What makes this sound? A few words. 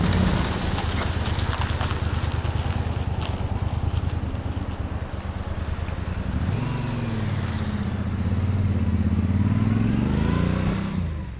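motorcycle engine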